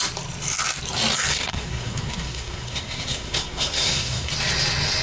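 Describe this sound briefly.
A Pringles crisp being bitten and chewed.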